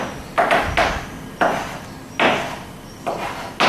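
Chalk striking and scraping across a blackboard as short lines are drawn: a series of sharp strokes, about one every half second, each fading quickly.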